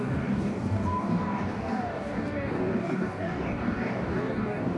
Calçadão de Londrina: Vendedora informal: hippie - Vendedora informal: hippie / informal salesman: hippie
Panorama sonoro: um pequeno aparelho de som instalado em uma barraquinha de uma vendedora informal (hippie) no meio do Calçadão em um sábado à tarde. Ele emitia músicas do estilo rock’n roll brasileiro típico da década de 1970. Sobrepunham-se a elas músicas evangélica e pregação religiosa proveniente da ação de evangelizadores localizados em outra quadra do Calçadão.
Sound panorama: a small stereo set up in a stall of an informal salesperson (hippie) in the middle of the Boardwalk on a Saturday afternoon. He emitted songs of the typical Brazilian rock'n roll style of the 1970s. They were overlaid with gospel songs and religious preaching from the action of evangelizers located in another block of the Boardwalk.